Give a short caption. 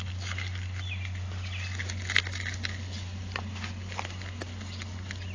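A steady low hum throughout, with birds chirping in the background and a few light clicks and steps on grass.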